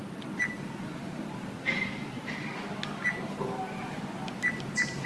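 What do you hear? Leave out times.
DR32 dash camera beeping at each button press as its menus are stepped through.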